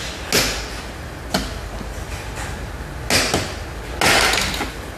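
Sharp plastic clicks and knocks from the car's dashboard trim being pried and handled, five in all, the loudest near the end with a short ring after it.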